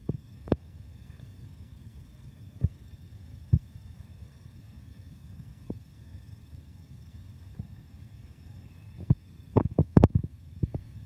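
Steady low hum with a faint high-pitched whine above it, broken now and then by short low thumps and a quick run of them near the end.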